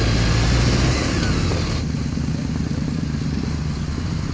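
Motorcycle engine running as the bike rolls along at low speed, a steady low drone that drops in level a little under a second in, as if the throttle eases off.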